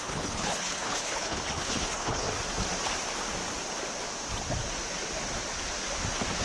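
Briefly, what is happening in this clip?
Wind buffeting the microphone over rushing, high river water as a kayak drifts in a fast current.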